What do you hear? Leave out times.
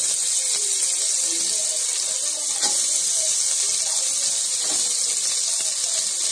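Freshly added chopped onions sizzling in hot oil in an aluminium pressure cooker, a steady hiss, with a few light scrapes of a steel perforated ladle stirring them.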